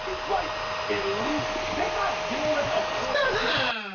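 Football highlights playing on a TV: a steady crowd din with voices wavering through it and a brief louder burst a little over three seconds in.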